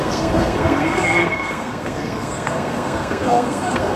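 Street ambience: steady road-traffic noise with indistinct voices.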